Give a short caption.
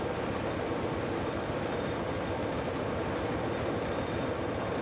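Steady running noise inside the cab of an Amtrak P40-8 diesel-electric locomotive moving at speed: the diesel engine and the wheels on the rails blend into one continuous drone.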